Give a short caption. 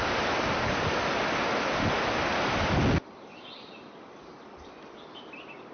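Mountain river rushing over rocks and boulders: a loud, steady rush of water with occasional low surges.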